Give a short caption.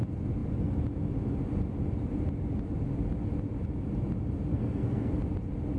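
Airbus A320 cabin noise at a window seat over the wing during the descent to land: a steady drone of engine and rushing air, with a low hum running through it.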